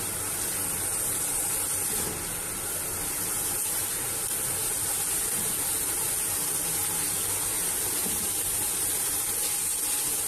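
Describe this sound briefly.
Diced capsicum and carrots sizzling steadily as they fry in oil in a metal pot, stirred with a spatula that scrapes and knocks against the pot now and then.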